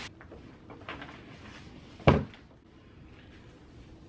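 Plastic packaging crinkling, cut off just after the start; about two seconds in, a single sharp thump as a Cybex infant car seat is set down on its cardboard box.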